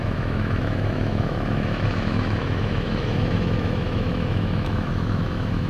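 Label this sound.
airplane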